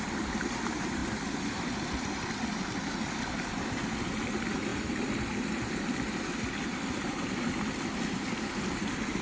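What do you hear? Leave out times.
Mountain stream rushing steadily over granite boulders, water splashing through small cascades between the rocks.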